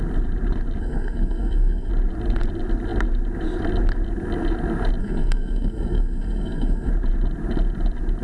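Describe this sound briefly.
Rumbling wind and rolling noise from a bicycle ride over a rough trail.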